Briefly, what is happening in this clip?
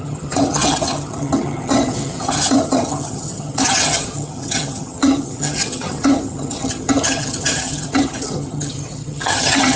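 Stainless-steel plate clinking and tapping against a steel pot as rice-flour dumplings are pushed off it by hand into boiling water.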